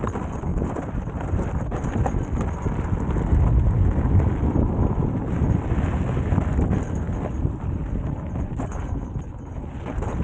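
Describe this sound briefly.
Wind rumbling on the microphone while the Begode Extreme electric unicycle's tyre crunches and knocks over loose gravel and rocks on a dirt trail.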